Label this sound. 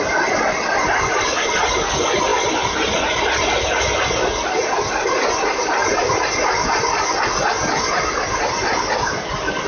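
hair dryer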